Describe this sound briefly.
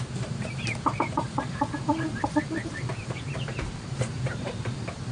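Silkie chickens clucking quietly, in quick runs of short notes that come and go, with a faint steady low hum underneath.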